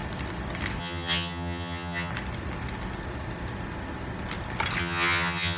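Drinking from a plastic soda bottle: faint scattered clicks of swallowing, then a short crackling of the plastic bottle and a sharp click just before the end as it comes away from the mouth.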